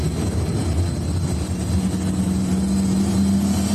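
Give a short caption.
Airbus A310 turbofan engine starting up.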